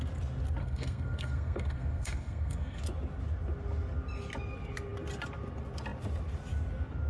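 Plastic wiring connectors of an HID headlight ballast being handled and pushed together: scattered small clicks and ticks over a steady low hum.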